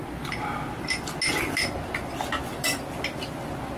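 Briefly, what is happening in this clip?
Metal spoons and chopsticks clinking and scraping against bowls and a rice pot while eating.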